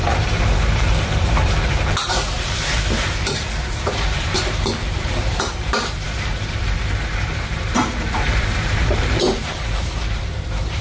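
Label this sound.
wok stir-fry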